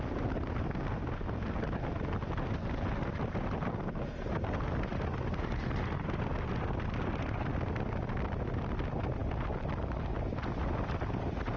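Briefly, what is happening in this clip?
Steady wind rushing over a motorcycle-mounted camera's microphone while riding, with the KTM 1190 Adventure's V-twin engine running underneath.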